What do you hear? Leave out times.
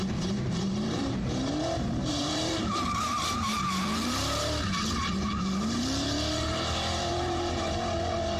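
Ford Mustang doing burnout donuts: the engine revs rise and fall again and again as the rear tyres spin.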